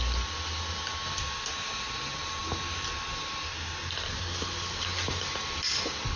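Scattered light clicks and taps of a bent steel bicycle-spoke support bar being handled against the metal frame of an RC motorcycle chassis, with one sharper click about five and a half seconds in.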